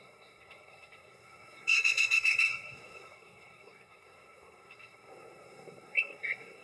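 Black-rumped flameback woodpecker giving its rattling call: a quick burst of about eight loud notes lasting under a second, about two seconds in. Two shorter call notes follow near the end.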